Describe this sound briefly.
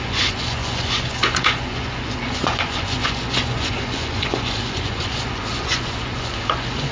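Raw pork spareribs being handled in a plastic bowl: soft squishing of wet meat with a few sharp taps against the bowl.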